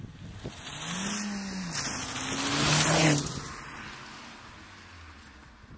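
Volkswagen Golf IV GTI driving past at close range under acceleration, its engine note rising and falling. It is loudest as it passes a little over two and a half seconds in, then fades as it drives away.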